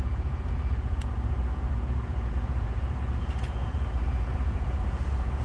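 Steady low rumble of a rail grinder train approaching along the track, with a few faint short tones and clicks over it.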